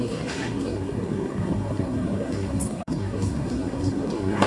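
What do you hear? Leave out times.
Metal ladles and spoons clinking and scraping against aluminium cooking pots while curry is ladled out and a pan is stirred, with many short irregular clinks over a steady low hum.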